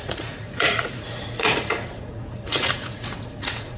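Kitchen handling sounds: a few sharp clicks and knocks as things are picked up and set down at the stove and counter, the loudest about a second in, over a faint steady low hum.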